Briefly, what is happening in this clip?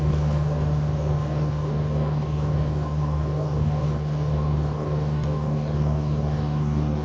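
A Cessna 150's four-cylinder Continental O-200 engine and propeller running steadily in flight, heard from inside the cabin as a constant low drone.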